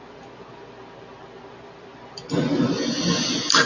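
Dead silence where the recording was paused, then faint room tone picks up about two and a half seconds in as recording resumes, with some low rustling and one short sharp click near the end.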